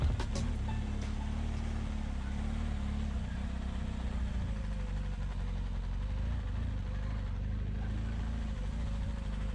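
Dirt bike engine running steadily as the bike rolls along a track.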